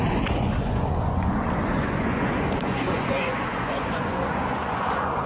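Steady outdoor background noise with no single source standing out, such as wind and distant ambience on a phone microphone, with a couple of faint clicks.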